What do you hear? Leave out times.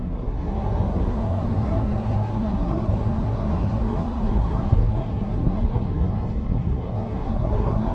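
Polaris Sportsman 570 ATV's single-cylinder engine running hard under acceleration, heard from the rider's seat, over a steady rush of wind and tyre noise.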